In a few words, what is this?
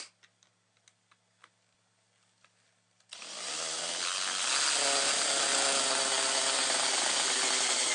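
power tool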